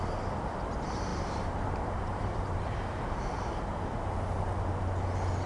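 Steady low outdoor background rumble with a few faint, short high chirps.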